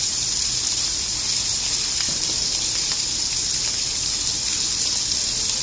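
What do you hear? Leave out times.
Steady gushing hiss of running water, unchanging throughout.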